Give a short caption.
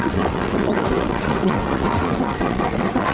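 Steam locomotive running slowly with a coach, with a steady rapid clatter of wheels and rods and steam hissing.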